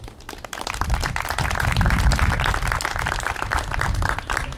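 A small audience clapping: it builds up about half a second in, is at its fullest in the middle, then thins out to a few last scattered claps and stops near the end.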